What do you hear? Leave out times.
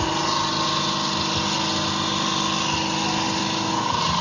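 Poseidon Viking X5 CNC bridge saw cutting a stone slab, its blade running wet under coolant water. A loud, steady grinding hiss with a steady whine over a lower hum.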